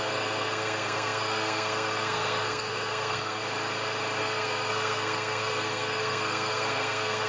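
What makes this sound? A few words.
lawn mower engine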